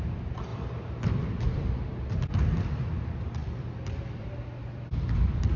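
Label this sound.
basketball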